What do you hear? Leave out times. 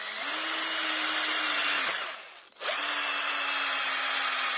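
Cordless drill boring into a small block of wood, in two runs.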